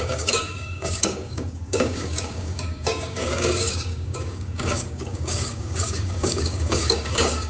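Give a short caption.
Metal spoon stirring and scraping around the bottom of a stainless steel pot, with irregular clinks and a light sizzle from sugar caramelizing, over a steady low hum.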